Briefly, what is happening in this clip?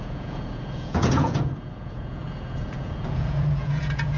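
A motor vehicle's engine running steadily with a low hum.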